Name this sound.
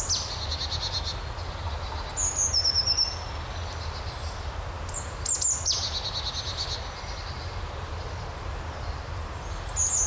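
bird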